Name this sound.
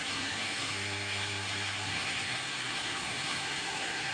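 circular saw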